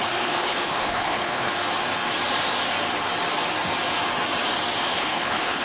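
Vintage Hoover vacuum cleaner running steadily with a high whine, its hard floor brush being used on a laminate floor. The motor has just spun up, and its commutator carries a thick black layer of carbon.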